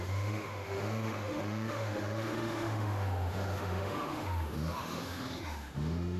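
Jeep engine revving hard under load as it climbs a steep muddy slope, the revs rising and falling, dropping briefly twice near the end before surging again.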